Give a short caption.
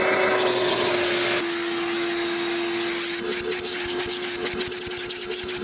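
Shop vacuum running steadily with a constant motor hum and a rushing hiss as its crevice tool sucks and rubs over car floor carpet.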